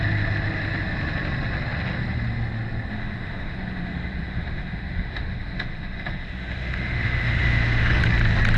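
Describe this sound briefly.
Motorcycle engine running on the move, heard from a camera mounted on the bike.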